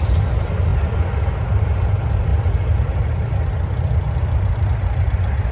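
Train running past: a steady low rumble with a hiss above it.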